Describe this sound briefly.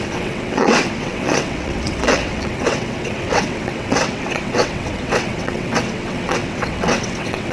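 Chewing and crunching of a Kit Kat ice cream cone's wafer cone: a string of small crisp crunches.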